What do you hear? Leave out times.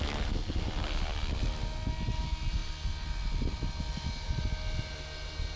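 Electric RC helicopter (Blade Fusion 480 with a 550-size stretch kit) in flight: the rotor and motor whine rises and falls in pitch as it manoeuvres. Wind rumbles on the microphone throughout.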